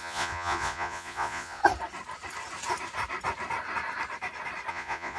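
A Turkish shepherd dog panting faintly in a quick, even rhythm, with a single click about one and a half seconds in.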